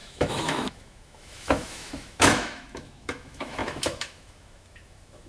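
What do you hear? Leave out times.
Pots and small kitchen appliances being knocked and shifted about on pantry shelves by a toddler's hands: irregular clunks, knocks and rattles at uneven intervals.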